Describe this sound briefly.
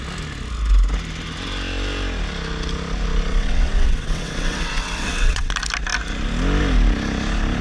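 Yamaha motocross bike's engine revving up and easing off again and again while it is ridden, with wind rumble on the bike-mounted microphone. A few sharp knocks cut through.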